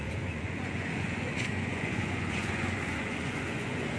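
Steady low rumble and hiss of outdoor street background noise, with a couple of faint clicks.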